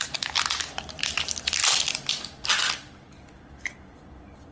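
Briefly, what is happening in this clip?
Foil Magic: The Gathering booster pack wrapper crinkling as it is torn open and crumpled by hand.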